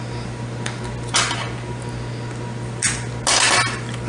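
Handling noises from small plastic glue bottles being picked up and their caps worked at: a short scrape about a second in, a sharp click about three seconds in, then a quick clatter.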